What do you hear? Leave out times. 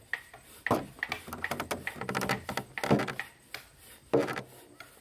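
Woodworking tools striking timber.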